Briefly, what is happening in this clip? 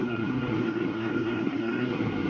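Boeing 747 jet engines heard from inside the passenger cabin during the climb after takeoff.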